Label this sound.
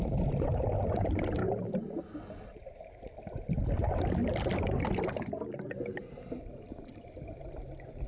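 scuba bubbles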